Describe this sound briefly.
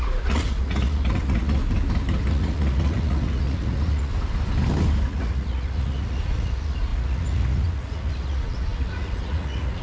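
Car driving slowly, with a steady low rumble of engine and road noise.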